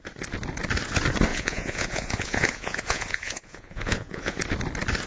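Paper crinkling and rustling as a parchment scroll is unrolled, a dense crackle in two stretches broken briefly about three and a half seconds in.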